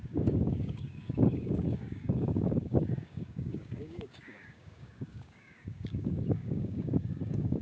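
Men talking in short bursts, with a bird calling faintly a couple of times in the middle.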